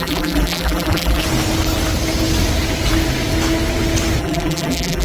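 Steady outdoor background noise: a deep rumble with a constant low hum and a few faint ticks.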